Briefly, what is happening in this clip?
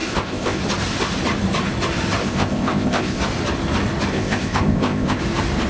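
Steam locomotive hauling a train of passenger coaches out of a station: hissing steam and the clatter of the coaches' wheels over the rails.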